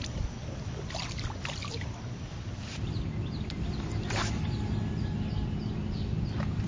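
A fishing cast from a kayak over a steady low rumble, with a few short clicks and a brief swish about halfway through as the rod swings forward. Near the end a steady horn-like tone starts with a short downward slide and holds.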